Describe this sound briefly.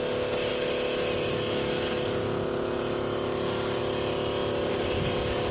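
Small automatic-feed CNC wood-turning lathe running and cutting a wooden knob: a steady motor and spindle hum under the hiss of the cutting tool in the wood.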